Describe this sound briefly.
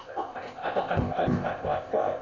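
Men laughing in stifled chuckles and snickers, breaking up mid-take.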